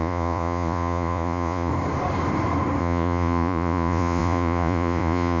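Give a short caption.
MTR M-Train subway car running, heard from inside the cabin: a steady rumble of wheels and running gear.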